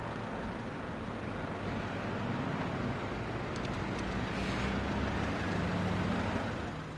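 Street traffic: cars running by with a steady low engine hum, and a few faint clicks about three and a half seconds in. It fades out near the end.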